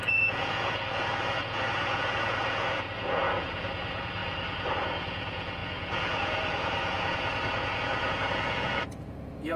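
CB radio on channel 19 receiving a harsh, noisy incoming signal with a steady hum and garbled voices in it. A short high beep sounds just after the start, and the signal drops out about nine seconds in.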